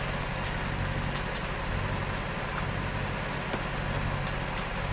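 A boat's engine running with a steady low hum. Faint clicks and rustles of camera gear being handled come now and then, the sharpest one at the very start.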